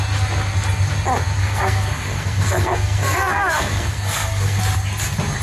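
One-week-old Golden Retriever puppies squeaking and whimpering while nursing: a few short high squeaks and one longer wavering whimper about halfway, over a steady low hum.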